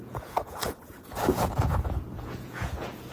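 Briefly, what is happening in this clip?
A phone being handled close to its microphone.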